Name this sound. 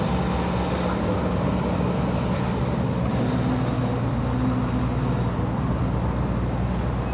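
traffic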